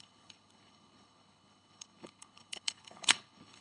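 Letter-combination padlock being worked by hand: a few faint clicks from its wheels, then one sharp, loud metallic click about three-quarters of the way through as the shackle is pulled open on the right code.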